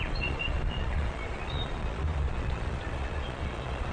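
Small birds calling with short high chirps and whistles, several times over, above a low rumble of wind on the microphone.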